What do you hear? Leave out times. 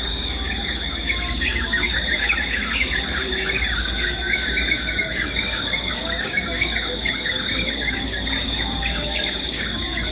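A busy chorus of many small birds chirping in quick, short calls, over a steady high-pitched drone of insects.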